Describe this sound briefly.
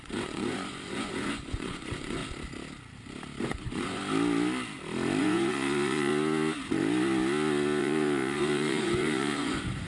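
2010 Yamaha YZ450F's single-cylinder four-stroke engine pulling hard, its pitch dipping and climbing again at gear changes.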